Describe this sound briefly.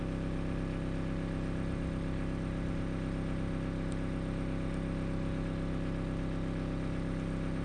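Caterpillar E70B excavator's diesel engine idling steadily.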